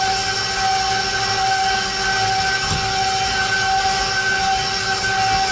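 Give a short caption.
Steady mechanical hum with a few fixed, unchanging pitches over a low background noise.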